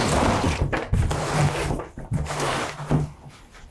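Cardboard packaging rustling and scraping as a benchtop table saw is lifted and slid out of its box, with low thumps from the saw's base knocking against the cardboard.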